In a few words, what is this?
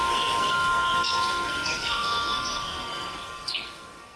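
ambient music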